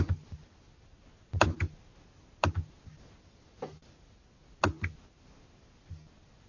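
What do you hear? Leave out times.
Computer mouse clicking.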